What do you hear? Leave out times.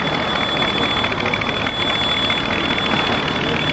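A constant high-pitched whine over steady hiss, the tape noise of a worn fourth-generation VHS camcorder copy.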